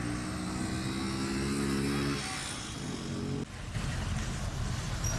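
A vehicle engine running steadily with a low, even hum. About three and a half seconds in it cuts off abruptly and gives way to a steady low rushing rumble at the scene of a burning truck being hosed down.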